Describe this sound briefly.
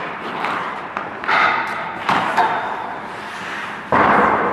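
Ice hockey practice on the rink.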